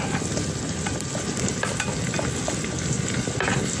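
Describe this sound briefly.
Food sizzling in a pot over an open fire, with sharp clicks and crackles throughout.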